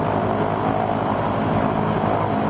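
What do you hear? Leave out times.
Ilyushin Il-14's right engine, a Shvetsov ASh-82T 14-cylinder radial, running steadily with its propeller turning on a ground test run after its oil cooler was replaced.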